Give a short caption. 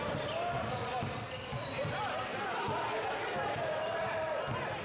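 Indoor basketball game in a large gym: many voices talking and calling out, and a basketball bouncing on the hardwood floor during free throws.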